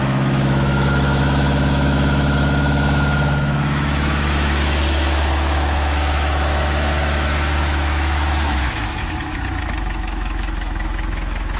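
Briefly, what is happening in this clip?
MerCruiser 140 hp 3.0-litre (181 cid) four-cylinder sterndrive engine, freshly fitted with new points, condenser, cap, rotor and plugs, running at a steady idle.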